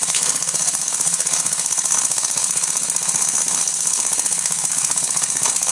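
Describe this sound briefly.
Meccano toy steam engine running at speed, a steady fast rhythmic beat from its cylinder and flywheel.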